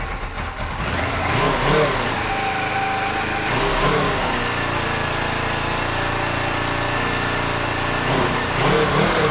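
2007 Suzuki GS500F's air-cooled parallel-twin engine idling while still a little cold, blipped three times with the throttle, about one, four and eight seconds in, each rev rising and falling back to idle.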